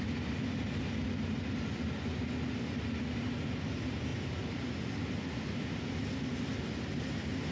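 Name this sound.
freight train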